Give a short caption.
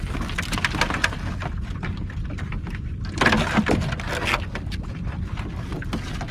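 Knocks, rattles and noisy bursts from crabs being handled and sorted out of a crab pot on the floor of a small boat, over a steady low rumble of wind and water.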